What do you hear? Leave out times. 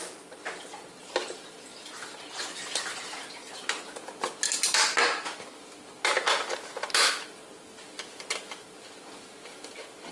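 Small hard objects handled and set down on a glass tabletop: scattered clicks and clinks.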